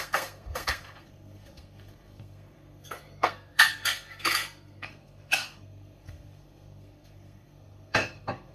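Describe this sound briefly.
Dishes and bowls clattering and clinking as they are moved about on kitchen shelves.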